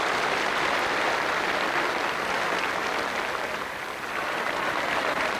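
A large crowd applauding steadily, the clapping dipping briefly about four seconds in.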